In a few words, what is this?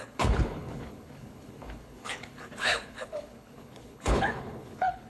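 car door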